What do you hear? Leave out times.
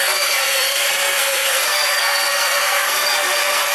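Electric rotary polisher with a foam pad running against a stainless steel exhaust pipe, aggressively compounding it with polishing compound.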